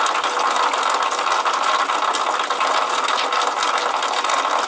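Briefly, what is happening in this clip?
Rainwater pouring in a steady stream from a downspout outlet and splashing into a puddle on paving: a dense, rapid, even patter.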